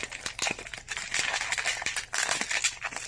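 Foil wrapper of a Pokémon trading card booster pack crinkling as it is pulled open and handled, with a dense run of irregular crackles.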